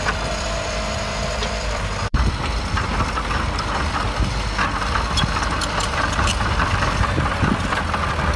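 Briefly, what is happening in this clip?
Diesel engine of heavy earthmoving machinery running steadily.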